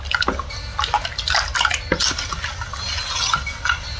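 Metal spoon stirring thin rice-flour batter in a stainless steel bowl: faint, irregular wet slaps and drips.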